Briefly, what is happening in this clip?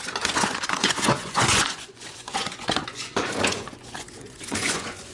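Foil trading-card packs crinkling and rustling as they are tipped out of a cardboard box and gathered into a stack by hand, with irregular scrapes throughout.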